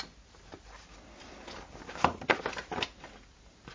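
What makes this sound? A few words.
handling noise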